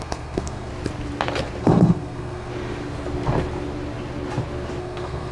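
Handling knocks and clicks as a camera is moved and set down on a wooden floor. Two sharp knocks come about one and a half seconds in, with lighter taps around them, over a faint steady hum.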